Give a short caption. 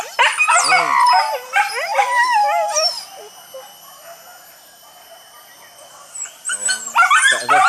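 Hunting dogs baying and yelping in repeated bouts of high, excited cries as they work after wild boar.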